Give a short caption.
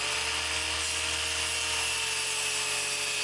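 PRIMERO electric circular saw switched on and crosscutting a length of softwood, a loud steady motor-and-blade whine with a strong high ring. It is noisy ("やかましい"), which the woodworker puts down to either the blade or the motor.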